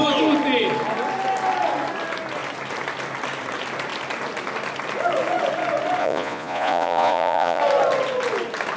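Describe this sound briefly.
A crowd applauding with steady clapping, with voices calling out over it at times.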